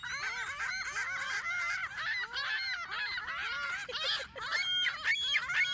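A flock of ring-billed gulls calling all at once: many short cries rising and falling in pitch, overlapping without a break, from a hungry flock waiting to be fed. One louder, longer call comes about five seconds in.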